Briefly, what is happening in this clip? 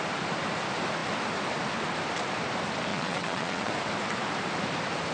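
Steady rush of flowing water, a stream or cascade.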